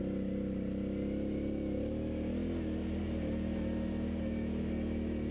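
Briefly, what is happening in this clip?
Off-road vehicle engine running hard along a dirt trail, its pitch rising and falling as the throttle opens and closes.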